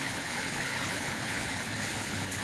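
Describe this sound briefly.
Metal spoon stirring chopped upo, onion and dried shrimp in a stainless steel pot.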